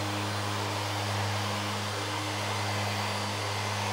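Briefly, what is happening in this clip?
Random orbital sander with a 5 mm orbit on a soft interface pad, hooked to a dust extractor, running steadily while sanding primer on a car roof.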